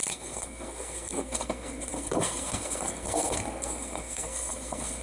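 Foam packing wrap around a plastic model-kit sprue being slit with a hobby knife and pulled open. A few sharp clicks near the start are followed by soft rustling and crinkling with scattered small clicks.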